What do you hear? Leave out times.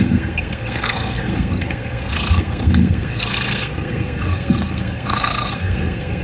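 Cat purring, a faint steady low rumble, with soft wet licking and rustling as newborn kittens are licked and pottied.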